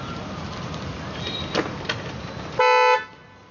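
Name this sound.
car horn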